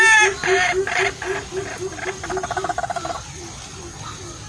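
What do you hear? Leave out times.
White-breasted waterhen calling.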